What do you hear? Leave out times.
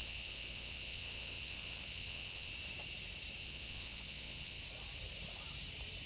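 Cicadas calling in a loud, steady, high-pitched chorus.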